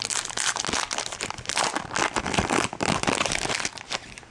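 A foil trading-card pack wrapper crinkling and tearing as hands open it. It makes a run of irregular crackles that stop about four seconds in.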